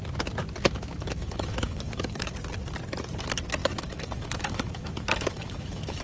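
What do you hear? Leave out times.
Dense, irregular small clicks and taps of plastic cassette parts and small tools being handled on a perforated metal table while a cassette tape is taken apart.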